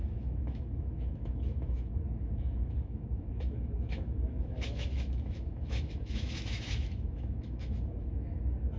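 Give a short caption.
Small beads being handled.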